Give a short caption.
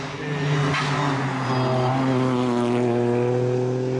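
Rally car engine revving hard through a tarmac bend, its pitch climbing and dropping with gear changes.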